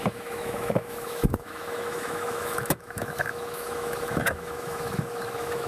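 Irregular knocks and rustles as painted boat poles are handled and set down on a dust-sheeted narrowboat roof close to the microphone, over a steady hum.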